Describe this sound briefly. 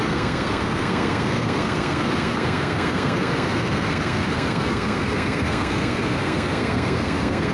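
Ocean surf.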